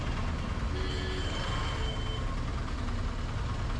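Heavy, slow-moving road traffic: many vehicle engines running together in a dense, steady low rumble.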